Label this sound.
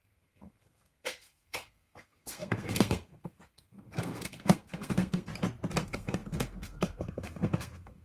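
handling noise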